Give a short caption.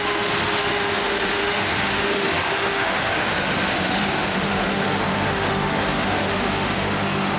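Heavy trucks with trailers driving slowly past, their diesel engines running.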